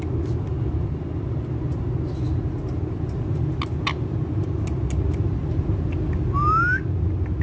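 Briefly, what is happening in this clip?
Rose-ringed parakeets calling.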